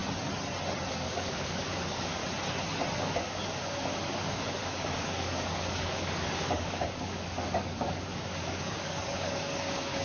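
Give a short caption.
Steady rushing of a fast, muddy flooded river.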